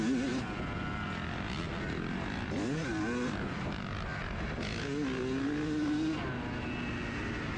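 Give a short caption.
Yamaha YZ250 two-stroke single-cylinder motocross engine at full race effort, its pitch climbing hard and falling back in several surges as the throttle is opened and shut, heard close up from on the bike.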